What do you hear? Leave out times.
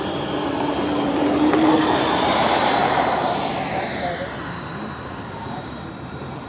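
Four electric ducted fans of a Freewing AL-37 RC airliner whining on a fast flyby.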